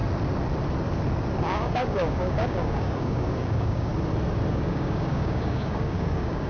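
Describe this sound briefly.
Steady traffic noise from a moving motorbike in dense scooter traffic: engine and road rumble, heavy with wind on the microphone.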